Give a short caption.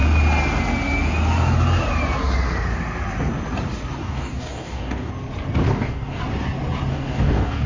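Natural-gas Mack garbage truck with a Labrie automated side-loader arm running at the curb.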